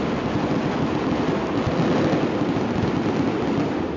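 Fireworks display at its height: a dense, continuous barrage of overlapping bangs and crackles, easing slightly near the end.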